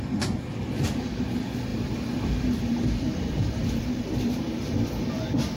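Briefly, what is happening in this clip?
Train running along the track: a steady rumble and hum with wheels clacking and knocking over the rail joints at irregular intervals.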